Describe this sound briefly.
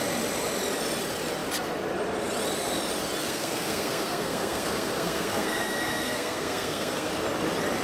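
Radio-controlled model vehicles running amid exhibition-hall noise.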